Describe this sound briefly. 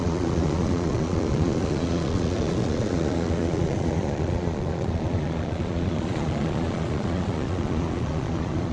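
Steady rushing of a flowing river, an even noise.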